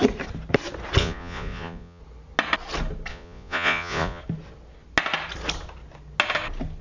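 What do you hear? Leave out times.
A run of short clicks, knocks and clatters as objects are handled and set down.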